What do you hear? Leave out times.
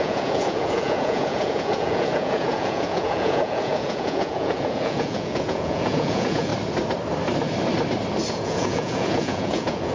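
Passenger train coaches rolling past close by.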